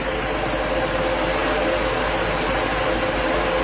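A steady, loud rushing noise with a faint hum running through it. It starts abruptly and holds even, like a machine or fan running close by.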